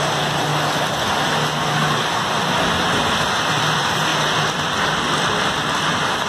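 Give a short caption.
HO scale model trains running on the layout's track: a steady rushing hiss of metal wheels rolling on rails, with a faint low motor hum that swells and fades.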